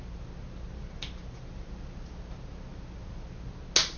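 Scissors snipping through autumn olive stems: a lighter snip about a second in and a loud, sharp snip near the end.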